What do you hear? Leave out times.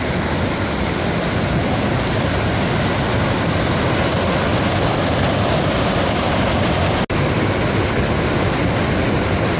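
Fast mountain stream of white water rushing over rocks.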